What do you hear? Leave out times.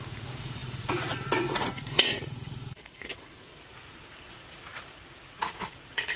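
Egg omelette sizzling in a large metal wok. A metal spatula scrapes against the pan several times, and each scrape rings a little.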